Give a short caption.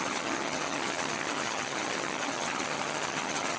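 Steady rush of a small stream pouring and splashing between boulders.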